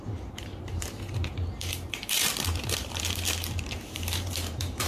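Clear plastic packaging bag crinkling and crackling as it is opened. The crackles come in a dense run starting about one and a half seconds in, loudest at first, and stop a second before the end.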